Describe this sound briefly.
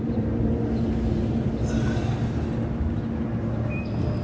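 Car engine and road noise heard from inside the cabin while driving: a steady low hum.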